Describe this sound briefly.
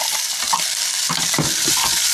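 Egg fried rice sizzling in a pan as it is stirred, with short scrapes and taps of the stirring utensil against the pan.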